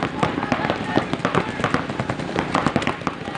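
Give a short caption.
Several paintball markers firing many quick shots in irregular strings.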